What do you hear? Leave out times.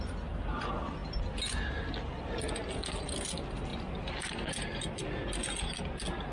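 A trad climber's rack of metal gear, carabiners and protection hung on the harness, jingling and clinking irregularly as the climber moves up the rock.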